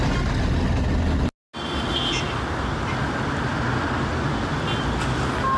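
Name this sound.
road traffic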